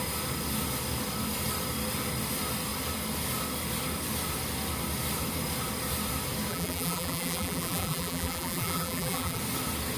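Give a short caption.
Commercial drum coffee roaster running steadily early in a roast, its drum, burner and exhaust fan giving a constant hum with a few faint steady tones.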